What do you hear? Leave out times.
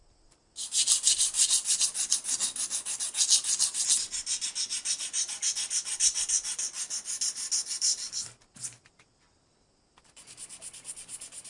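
Hand sanding of small metal lighter parts with fine abrasive paper: rapid back-and-forth rubbing strokes with a dry, hissy scratch.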